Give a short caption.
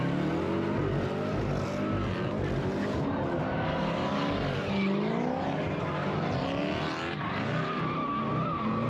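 Car spinning donuts: its engine revs up and down over and over, with tire squeal throughout.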